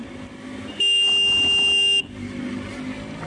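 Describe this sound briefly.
Motorcycle engine running steadily while riding.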